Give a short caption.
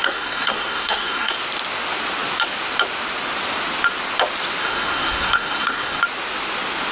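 Wooden mallet striking a wood chisel as it cuts a joint notch into a timber beam.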